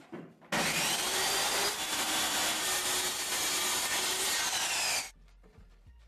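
Handheld circular saw cutting through a plywood sheet. The cut starts about half a second in and stops abruptly about four and a half seconds in.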